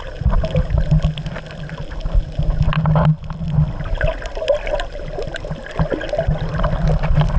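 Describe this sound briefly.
Underwater ambience picked up through a camera's waterproof housing: a muffled, uneven low rumble of moving water, with scattered sharp clicks and knocks throughout.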